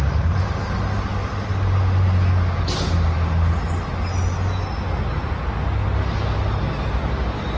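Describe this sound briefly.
Distant city road traffic.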